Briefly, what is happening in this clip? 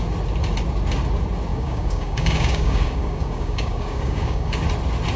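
Inside a moving Citybus bus: a steady engine and road rumble under loud air-conditioning noise, with occasional rattles from the bus body and fittings.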